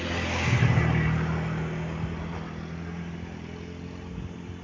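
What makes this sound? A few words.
road vehicle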